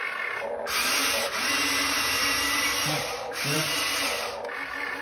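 Huina remote-control excavator's electric motors whirring with a steady whine as the boom and arm move, in two runs: a longer one of nearly three seconds starting about a second in, then a short one of about a second.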